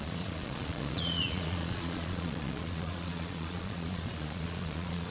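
Steady low outdoor background rumble, with one short, high chirp falling in pitch about a second in.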